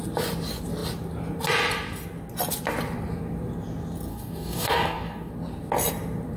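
A kitchen knife chopping tomatoes on a cutting board, about six separate strokes roughly a second apart, over a faint steady low hum.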